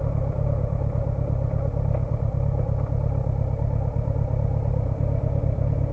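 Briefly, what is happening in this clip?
Motorcycle engine running loud and steady.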